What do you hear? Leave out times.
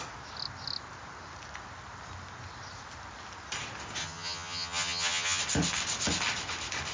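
Kitchen knife sawing through a toasted-bread sandwich.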